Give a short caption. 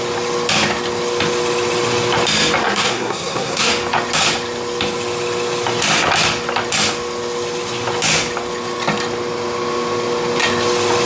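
Mechanical power hammer striking a red-hot 3.5-inch round of 1045 steel, flattening it toward a rectangular bar.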